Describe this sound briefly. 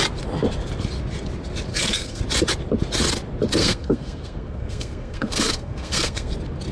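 Block of thermocol (polystyrene foam) being scraped and gouged to cut a notch for the fishing line: irregular short scratchy strokes, some in quick runs.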